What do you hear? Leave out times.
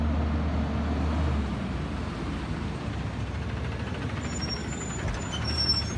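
Diesel garbage truck engines: a McNeilus front-loader drives past.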